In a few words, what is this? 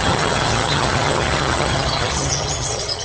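bird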